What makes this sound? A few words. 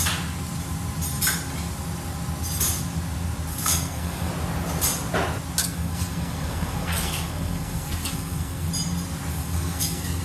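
metal clinks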